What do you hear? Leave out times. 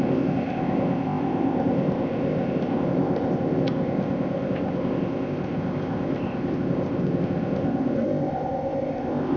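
Cat 906M compact wheel loader's diesel engine working, revving up and easing off several times so its pitch rises and falls.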